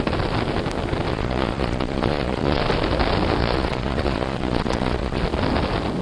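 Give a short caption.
Heavy wind buffeting the microphone held out of a moving train's carriage window, over the running noise of the train.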